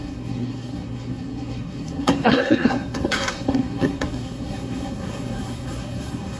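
Steel mixing bowl and pizza dough being handled on a counter: a short burst of clattering and scraping a little over two seconds in, then a few lighter knocks, over a steady low hum.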